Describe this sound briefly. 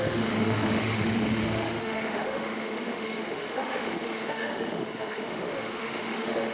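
A freight train's long rake of box wagons rolls past at speed, the wheels rumbling and clattering on the rails.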